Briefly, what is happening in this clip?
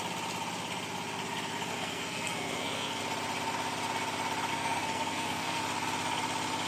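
Small 8-horsepower diesel engine of a plastic baler's hydraulic power unit running steadily at idle, growing slightly louder over time.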